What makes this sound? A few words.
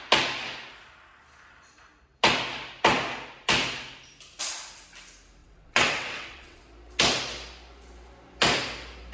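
hammer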